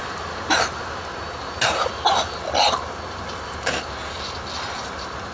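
A girl coughing and choking in short fits, about six coughs over four seconds, then stopping.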